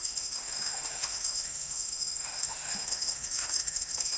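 Steady high-pitched insect chorus, with a few faint short knocks and splashes scattered through it.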